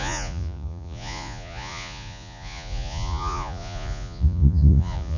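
3-inch toothpick FPV racing quad with RCX 1304 5000 kV motors flying, its motor-and-prop whine rising and falling in pitch in repeated swoops as the throttle changes. From about four seconds in, a low rumble comes in under it.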